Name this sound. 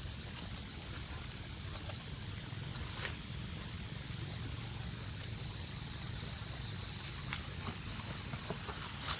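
insects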